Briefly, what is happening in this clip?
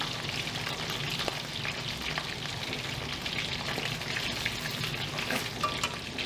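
Chicken pieces frying in achiote oil in an aluminium wok: a steady crackling sizzle full of small pops as the hot oil spatters, because the chicken is still wet.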